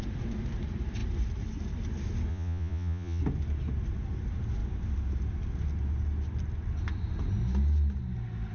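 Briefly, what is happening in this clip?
Ataman A09304 minibus's diesel engine running steadily.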